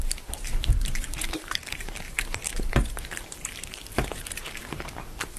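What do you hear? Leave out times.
Cats biting and chewing small treats off a glass pane: irregular crunchy clicks and smacks of teeth and tongue.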